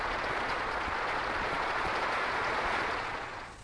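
Large audience applauding: dense, steady clapping that fades out near the end.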